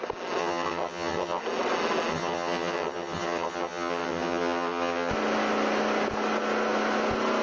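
Off-road race truck's engine running hard at speed, heard from inside the caged cab, with the rattle and knocks of the chassis over rough ground. About four seconds in the engine note settles to a steady pitch.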